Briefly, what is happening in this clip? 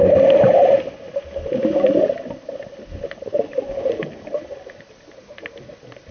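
A diver's breathing heard underwater.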